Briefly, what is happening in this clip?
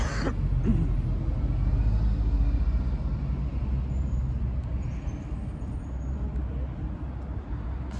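Road traffic.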